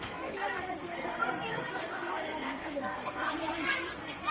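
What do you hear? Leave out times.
Chatter of many children's voices talking over one another, with no other sound standing out.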